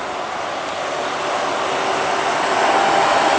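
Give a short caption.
Mercedes-Benz OH 1626 coach passing close by.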